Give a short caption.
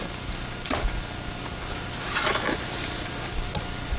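Mason's trowel scraping and tapping as mortar is worked onto a mortar board: scattered sharp clicks and taps.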